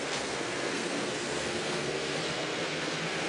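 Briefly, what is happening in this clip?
Speedway motorcycles racing on a dirt oval, their 500 cc single-cylinder methanol-burning engines giving a loud, steady engine note.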